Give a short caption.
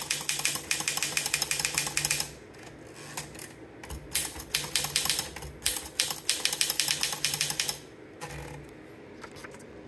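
Torpedo Model 18 portable manual typewriter: a few scattered clicks.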